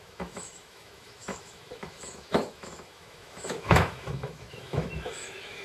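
Clicks and knocks of circlip pliers and a piston being handled on a workbench, a handful of separate strikes with the loudest about four seconds in.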